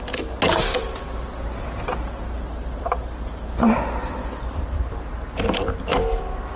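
Daisy Powerline 5501 CO2 blowback BB pistol firing from a metal shooting rest: a sharp snap with the slide's clack and a metallic ring just under half a second in, then a few lighter mechanical clicks. Near the end the slide is racked by hand, two clacks in quick succession, cocking the pistol because the blowback does not always cock it for the next shot.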